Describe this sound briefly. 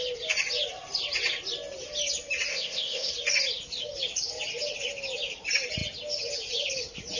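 Many small birds chirping continuously, with a lower, softer call repeated in quick runs underneath.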